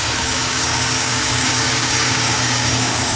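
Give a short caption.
CNC-converted Grizzly G0704 milling machine, driven by a belt-driven 2.2 kW water-cooled spindle, cutting metal stock with an end mill.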